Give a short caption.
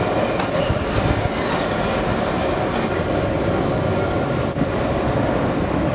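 Steady, loud mechanical running noise, rumbling and rattling without letting up.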